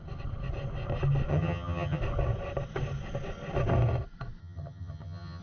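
Wind buffeting and rubbing on the microphone of a camera riding on a moving motor scooter, a low rumble with scratchy crackle over the road noise. It peaks about two-thirds of the way through, then eases for a moment.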